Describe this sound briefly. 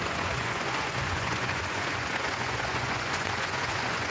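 Heavy rain pouring down steadily, a dense even hiss with no break, over a street flooded with runoff.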